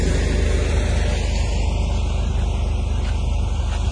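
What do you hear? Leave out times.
Tractor diesel engine running steadily under load while pulling a groundnut digger through the soil.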